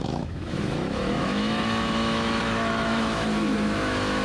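ATV engine revving up about a second in and held at high revs.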